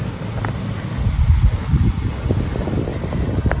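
Wind buffeting the microphone: an uneven low rumble that rises and falls, with a few faint clicks.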